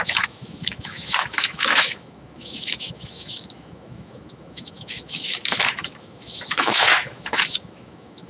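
Sheets of paper rustling and crinkling as they are handled and leafed through, in short irregular bursts with brief pauses.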